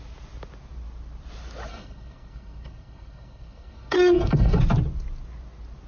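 A car horn honks once, briefly, about four seconds in, over a low steady hum inside the car.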